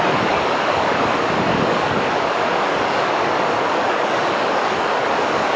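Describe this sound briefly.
Ocean surf: rows of waves breaking close to shore, a continuous, steady rush of water.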